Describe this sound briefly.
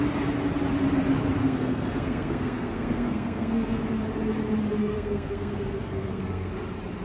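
Alstom NS-04 metro train pulling into the station and braking to a stop.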